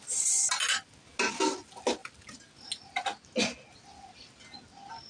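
Scattered clicks, taps and scrapes of a spoon against an aluminium cooking pot and bowls as food is dished out, with faint short chirps of birds in the second half.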